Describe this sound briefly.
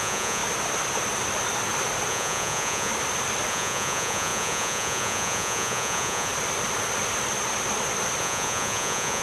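Steady high-pitched insect chorus, one continuous trill that holds throughout.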